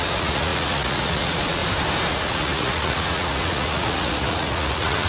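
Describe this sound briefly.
Fountain jets spraying and splashing into their basin.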